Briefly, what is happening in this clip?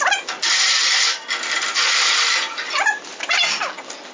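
Cordless impact driver spinning a sprint car reamer through a tight nylon torsion-bar bush in short bursts, with squeaks from the nylon as it is cut out.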